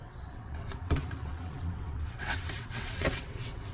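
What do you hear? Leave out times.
Paper pages of a softcover sketchbook being turned by hand: soft rustles and small paper clicks.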